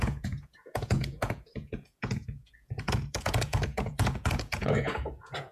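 Typing on a computer keyboard: quick runs of keystrokes broken by short pauses.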